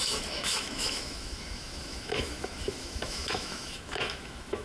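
Silicone spatula scraping thick cookie dough off a stand mixer's flat beater, with a few short scrapes early on and then several irregular light taps and knocks against the beater and the stainless steel bowl.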